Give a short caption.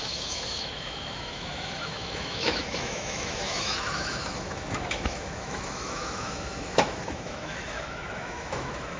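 Competition robots running on the field: a steady high electric-motor whine with short rising and falling glides, mechanisms clattering, and several sharp knocks.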